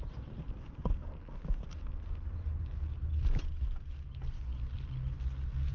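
Steady low rumble of a motor vehicle engine, with a few small knocks and one sharper noise about three and a half seconds in.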